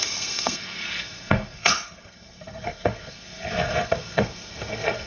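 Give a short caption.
Chopped vegetables sizzling in a pan while a wooden spoon stirs them.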